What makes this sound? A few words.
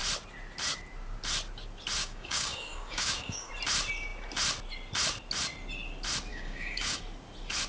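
spray bottle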